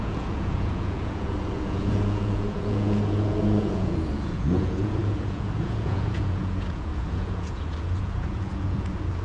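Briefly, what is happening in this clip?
Road traffic: motor vehicles running and passing.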